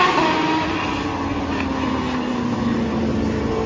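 Racing superbike engine fading away along the straight, its pitch falling slowly as it goes. Near the end a second, higher engine note comes in and rises.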